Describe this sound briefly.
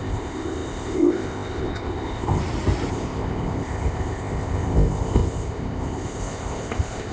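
Hiroden (Hiroshima Electric Railway) streetcars running on street tracks amid city road traffic.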